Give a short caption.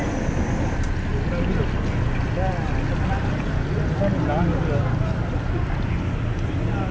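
Chicken deep-frying in a wok of hot oil: a steady sizzle over the low rush of the gas burner, with background chatter of voices.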